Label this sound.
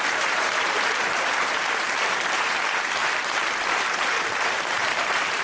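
audience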